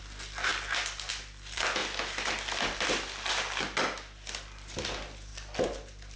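Plastic wrap around a stack of skateboard decks being cut with scissors and pulled open by hand, crinkling and crackling in irregular rustles.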